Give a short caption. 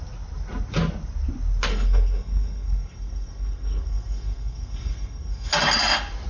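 Light clicks and handling noises from hands fitting the wires at a lawn tractor's new electric starter.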